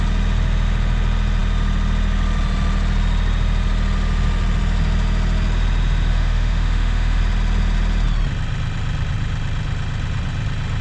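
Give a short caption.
Compact tractor's diesel engine running steadily.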